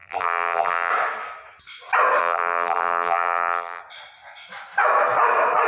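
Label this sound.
dog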